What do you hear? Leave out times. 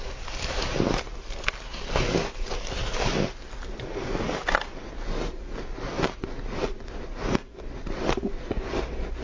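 Refrozen shaved ice being bitten and chewed: a dense, continuous crunching and crackling of crisp ice, with repeated bites.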